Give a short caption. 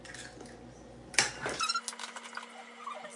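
Eggs being cracked into a stainless steel mixing bowl: a few sharp taps of shell against the metal, with small shell clicks and cracks between.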